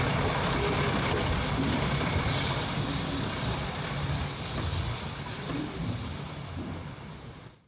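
Two-car heritage diesel multiple unit pulling away: its diesel engines and wheels on the rails fade steadily as it draws off. The sound cuts off abruptly near the end.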